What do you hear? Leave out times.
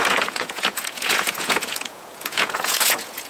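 Clear plastic sheeting crinkling and rustling in irregular bursts as a hand handles and presses it.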